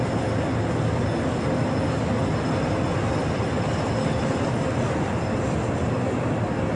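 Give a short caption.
Freight train of loaded double-deck car-transporter wagons rolling steadily past, wheels on rail, with a few thin steady tones over the rolling noise.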